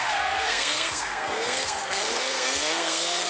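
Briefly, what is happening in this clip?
A drift car's engine revving hard, its pitch rising and falling again and again as the throttle is worked, over a continuous hiss of rear tyres spinning and sliding on asphalt.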